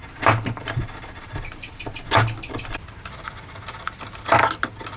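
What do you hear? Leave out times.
Steel chisel paring and levering waste out of a mortise in a wooden beam: scraping and crunching of wood fibres.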